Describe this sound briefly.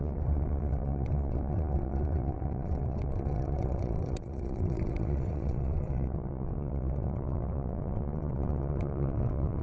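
Jet airliner's engines during takeoff, heard from a distance as a steady low roar.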